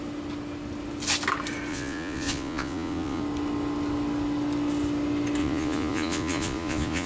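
Clicks and light rattles of parts being handled in a motorcycle's exposed wiring under the seat, with a scrape about a second in and a quick run of clicks in the second half, over a steady low hum.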